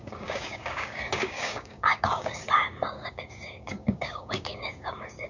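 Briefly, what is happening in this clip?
Close whispering, broken by soft crackles and squishes of thick beaded slime being handled.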